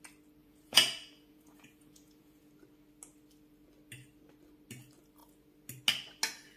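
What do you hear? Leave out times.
Metal fork and spoon clinking and scraping against a glass plate in scattered sharp clicks, with chewing of a mouthful of rice and greens between them.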